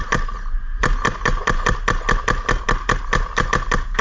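Paintball marker firing rapid strings of shots: a few pops, a short pause just under a second in, then a steady stream of about eight shots a second.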